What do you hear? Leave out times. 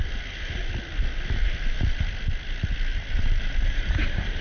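Norco Bigfoot fat bike riding over packed-snow singletrack: steady tyre noise on the snow with scattered small crackles and clicks, over a constant low rumble.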